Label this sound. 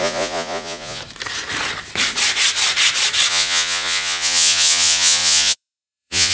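rubbing cloth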